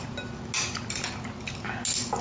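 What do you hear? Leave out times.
Spoon and chopsticks clinking and knocking against a ceramic noodle bowl and spoon rest. There are several separate clinks; the first and loudest rings briefly.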